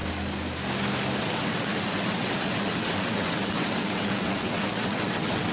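Motorboat engine running steadily under way, a low hum over the hiss of wind and rushing water from the wake. The sound changes character about half a second in.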